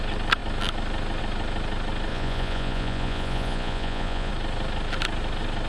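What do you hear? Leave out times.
A vehicle engine idling steadily, with a few sharp clicks over it.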